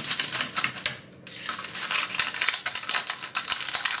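Crisp pork crackling cracking and crunching as metal tongs break it apart on crumpled aluminium foil, with the foil crinkling. It comes as a rapid run of sharp crackles, with a short pause about one and a half seconds in.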